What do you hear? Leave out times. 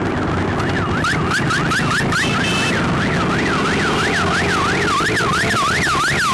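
Many motorcycle engines running together as a caravan of bikes rides past, very loud.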